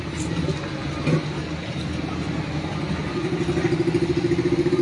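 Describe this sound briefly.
A motor vehicle engine running close by.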